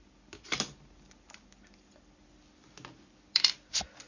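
Light plastic clicks and taps as plastic toy arrows and a toy bow are handled and set down on a tabletop: one tap under a second in, then three quick ones near the end.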